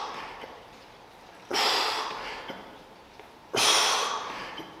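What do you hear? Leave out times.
A man breathing forcefully in time with dumbbell bench-press reps.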